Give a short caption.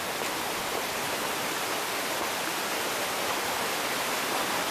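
Steady rushing of a fast, muddy stream in flood, a constant hiss of moving water with a few faint ticks over it.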